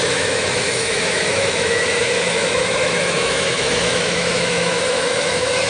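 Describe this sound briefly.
Electric go-karts racing round an indoor track: a steady whine of their motors over the noise of the hall, its pitch drifting up and down as the karts speed up and slow.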